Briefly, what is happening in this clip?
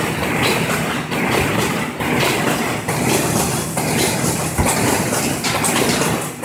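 Automatic corrugated-cardboard partition assembler machine running: a steady mechanical din with frequent irregular clacks and knocks.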